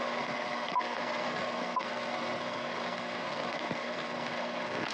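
Film-leader countdown beeps: three short, high beeps a second apart, then they stop, over a steady hiss with a few faint clicks.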